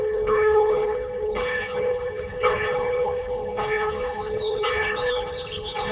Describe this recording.
What is interesting in this recording is the changing tone of the bells after the initial three-ring signature. I imagine a different hammer/clapper is used to achieve the slightly 'phasey' and duller sounding ring for the continuous tolling that follows. Oh and at the beginning you can here the rustle of a field mouse curious as to what I was doing - very sweet!